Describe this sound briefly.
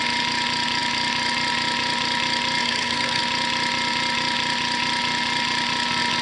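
Hitachi DK522C-10 hard drive spinning with a steady whine while its head actuator seeks rapidly through hdmotion's test patterns, making a fast, dense buzzing chatter.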